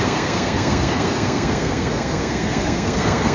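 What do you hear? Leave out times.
Baltic Sea surf breaking and washing up a sandy beach.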